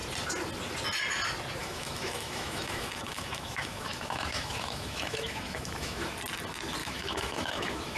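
A Shiba Inu eating dry kibble from a stainless steel bowl: scattered crunches and clinks of kibble against the metal bowl, denser near the end.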